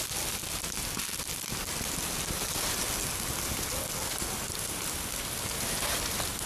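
Campfire embers crackling faintly: scattered sharp clicks over a soft hiss, with a small cluster of them about a second in.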